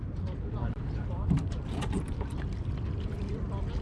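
Steady wind rumble on the microphone with light water splashes and faint voices. One sharp thump about one and a half seconds in, as the rider jumps onto the hydrofoil board launched from the dock.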